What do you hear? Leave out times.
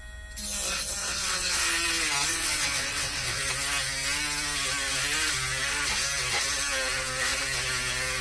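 Handheld high-speed rotary tool cutting, its motor whine wavering in pitch as the bit loads and frees. It runs in three stretches.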